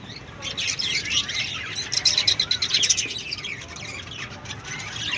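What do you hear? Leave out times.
A flock of lovebirds chattering: many rapid, high-pitched chirps and squawks overlapping without a break.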